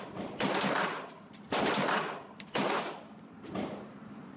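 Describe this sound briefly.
.22 pistol shots, about ten at uneven spacing with some in quick pairs, each echoing off the concrete walls of an indoor range.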